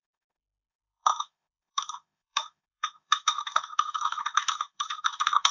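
Typing on a computer keyboard: four spaced-out keystrokes starting about one and a half seconds in, then a fast run of keystrokes for about two and a half seconds.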